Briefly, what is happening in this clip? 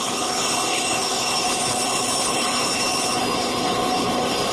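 SawStop table saw ripping a board: the spinning blade's steady whine.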